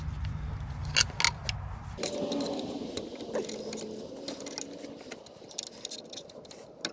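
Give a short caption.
Small metal clicks and rattles of pliers and a hose clamp being worked around the fuel injector pump and its hoses.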